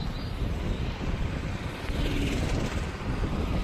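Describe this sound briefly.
Car driving along a road, heard from inside the cabin: a steady rumble of engine and tyres on the road.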